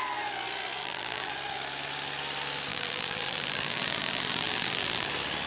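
Sonalika DI 750 tractor's diesel engine running steadily under load as it drags two disc harrows through ploughed soil.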